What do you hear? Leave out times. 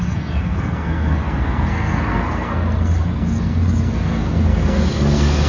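City street traffic noise with vehicle engines running.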